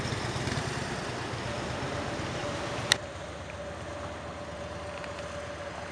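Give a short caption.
Harley-Davidson V-twin motorcycle engines idling and pulling away in street traffic.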